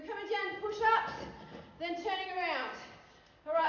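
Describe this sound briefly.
Speech only.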